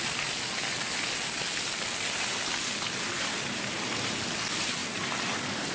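Steady rushing and splashing of water from theme-park play fountains.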